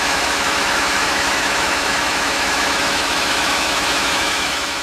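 A fire engine running steadily, a constant mechanical rumble with a broad hiss over it, fading out near the end.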